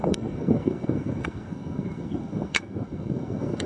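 Wind buffeting the microphone as a gusty low rumble, with a few sharp clicks spread through it.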